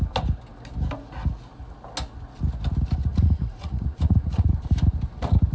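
Black plastic slotted spatula stirring and chopping browning meat in a skillet: an uneven run of clacks, scrapes and dull knocks against the pan, easing off briefly about half a second in before picking up again.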